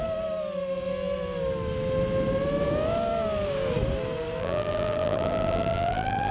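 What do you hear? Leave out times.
FPV racing quadcopter's brushless motors whining, the pitch rising and falling with the throttle.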